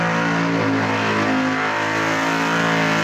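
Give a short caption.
Engine of a supercharged Holden burnout car held at high revs while its rear tyres spin, the pitch wavering up and down as the throttle is worked. It stays loud and unbroken throughout.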